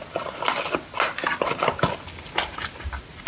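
Paper bag being handled and worked open: irregular crinkles, rustles and small clicks.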